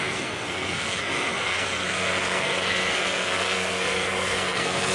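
Tractor's engine and side-mounted grass mower running while mowing, a steady drone that grows slightly louder.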